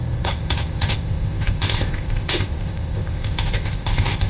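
Typing on a computer keyboard: irregular key clicks, a few a second, over a steady low hum.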